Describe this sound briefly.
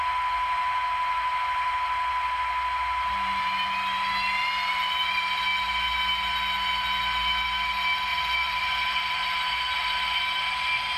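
Electric-locomotive running sound from an H0 model train's sound decoder: a steady high tone throughout.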